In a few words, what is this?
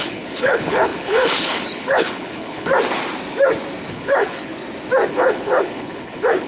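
dog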